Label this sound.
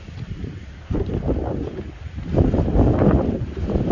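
wind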